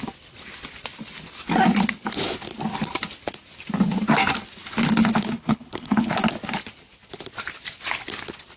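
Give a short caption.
Splashing and squelching of bare feet and hands in shallow, muddy stream water, with scattered sharp clicks and crackles.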